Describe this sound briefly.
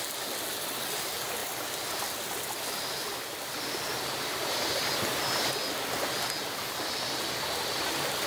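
Mushrooms sizzling in a hot pan over a campfire.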